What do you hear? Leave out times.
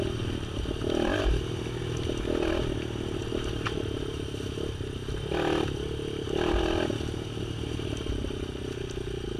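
Off-road motorcycle engine running and revving up and down over rough trail.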